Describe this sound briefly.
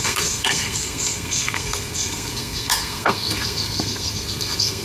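Serving utensils clinking and clattering against a steel bowl and a metal tray as noodles are dished onto plates, in scattered sharp clicks, several in quick clusters. Insects chirr steadily throughout.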